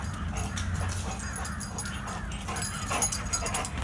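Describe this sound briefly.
A dog whining and yipping, worked up while chasing a laser pointer dot.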